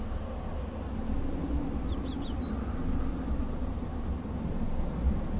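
Outdoor desert ambience: a steady low rumble of wind noise, with a short run of high bird chirps about two seconds in.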